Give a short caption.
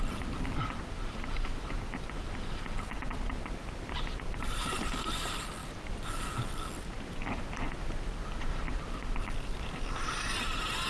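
Sounds of a sit-on kayak on the sea: irregular small clicks and knocks against the hull.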